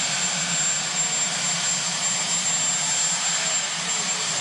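Marine One helicopter's turbine engines running steadily: an even rushing noise with a constant high whine over it.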